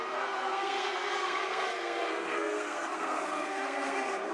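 A pack of Lightning Sprint cars running at high revs, several engines blending into one steady, many-toned drone whose pitches drift slowly up and down.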